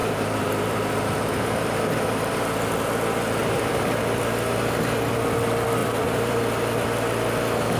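BMW F800GS parallel-twin engine running at a steady cruise, a constant drone that holds one pitch, over a steady rush of wind and road noise.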